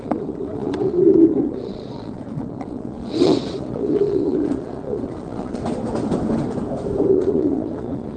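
Pigeons cooing in three low, wavering spells, with a short sharp burst of noise about three seconds in.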